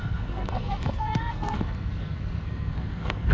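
Players' distant shouts and calls across the field over a steady low wind rumble on the helmet-mounted microphone, with a few sharp knocks, the loudest two near the end.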